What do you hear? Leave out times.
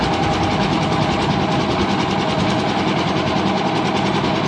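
Concrete mixer machine's engine running steadily with the mixer drum turning, an even mechanical drone.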